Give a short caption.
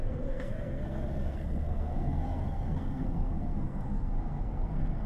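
Car driving along a city street: steady engine and road rumble.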